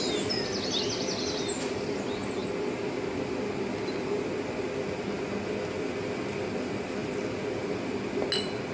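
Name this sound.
whisk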